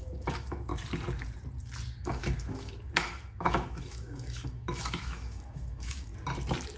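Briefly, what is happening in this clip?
Chicken pieces being mixed by hand with a wet masala marinade in a bowl: irregular squelching and sloshing with the odd knock of the bowl.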